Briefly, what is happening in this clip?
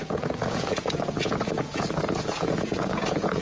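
Popcorn popping in a large iron kadai over a wood fire.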